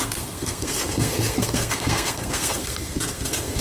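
Felt-tip pen writing on paper: a faint scratching of many short strokes as letters are drawn.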